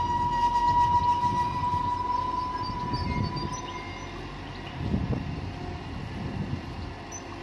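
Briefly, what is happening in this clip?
Class 711 diesel multiple unit running into the station and drawing to a stop.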